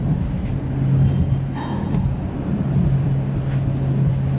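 Steady low hum of machinery running in a workshop, over a general rumble, with a brief higher-pitched sound about one and a half seconds in.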